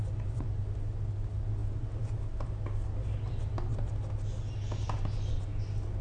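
Hands pressing and patting a mashed-potato kabab mixture into a patty: faint soft squishing and rubbing with a few small clicks, busiest in the second half, over a low steady hum.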